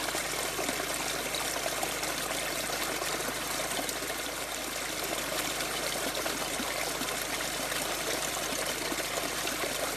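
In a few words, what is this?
water trickle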